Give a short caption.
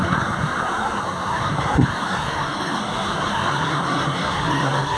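Outdoor garden ambience with a steady airy noise of wind and rustling.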